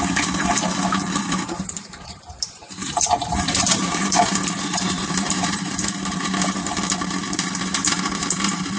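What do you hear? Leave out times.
Kitchen tap running over a trout fillet as it is rinsed by hand in a stainless-steel sink.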